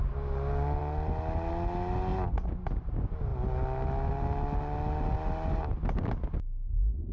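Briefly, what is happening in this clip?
2017 Ford Focus RS's turbocharged 2.3-litre EcoBoost four-cylinder exhaust, heard at the rear bumper, accelerating hard through the gears in four runs: each run is two rising sweeps broken by upshifts, with steady cruising between runs and short sharp cracks around some gear changes.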